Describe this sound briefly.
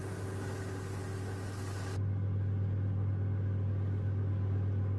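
Fishing boat's engine running with a steady low drone, with the hiss and splash of water on deck and in the wake.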